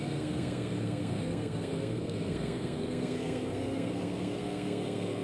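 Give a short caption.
Dirt-track race car engine heard from inside the cockpit, running hard under load.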